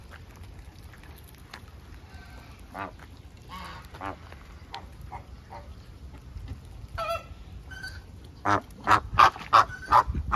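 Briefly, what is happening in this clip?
A flock of birds honking.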